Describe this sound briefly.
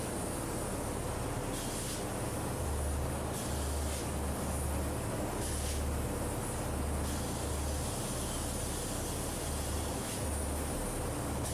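High-pressure polyurea spray gun spraying coating onto breeze blocks.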